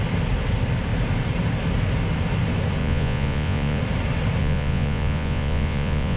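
Steady road noise inside a Jeep's cabin as it drives along a snow-covered road: a low, even rumble of engine and tyres with a hiss over it.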